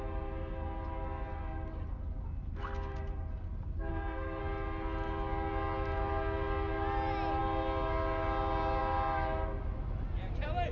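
Train air horn sounding a chord of several pitches: a blast of about two and a half seconds, then after a short break a longer blast of about six seconds, over a steady low rumble.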